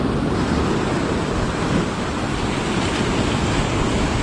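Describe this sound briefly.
Sea surf washing against a rocky shore, a continuous rush that rises and falls, with a crosswind buffeting the microphone.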